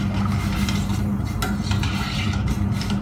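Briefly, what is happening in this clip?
Rice frying in a pan with ginger, sizzling while a utensil stirs and scrapes it against the pan, with scattered small clicks.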